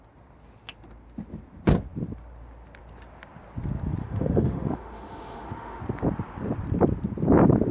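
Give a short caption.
A car door on a Porsche Cayenne being shut.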